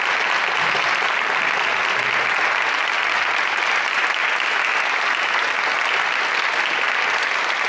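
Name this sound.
applause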